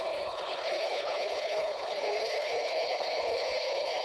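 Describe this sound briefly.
Radio-controlled scale model of a Volvo L250G wheel loader working in muddy water: a steady mechanical drone that climbs slowly in pitch.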